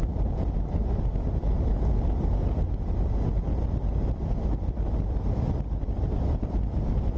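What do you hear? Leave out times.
Wind rushing over the microphone of a Yamaha FJR1300 sport-touring motorcycle riding at road speed. A deep, steady rush, with the bike's engine and road noise blended underneath.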